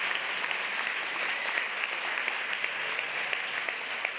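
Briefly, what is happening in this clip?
Audience applauding.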